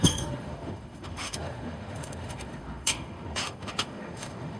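A scatter of sharp clinks and knocks of small hard objects. The loudest comes about a quarter of a second in, with several lighter ones spread through the rest.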